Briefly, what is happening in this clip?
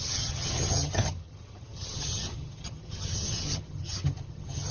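Tissue paper rubbing over the laser lens and tray of a laptop DVD drive, in a series of short scratchy wipes, cleaning off dust.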